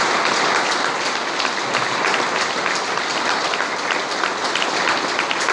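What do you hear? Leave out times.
Audience applauding: dense, steady clapping that holds at much the same level throughout.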